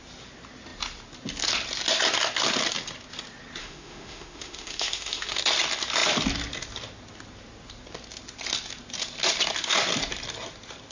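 Foil wrapper of a 2019 Panini Elite Extra Edition trading-card pack crinkling and tearing as it is ripped open by hand. The crinkling comes in three spells, each a second or two long, a few seconds apart.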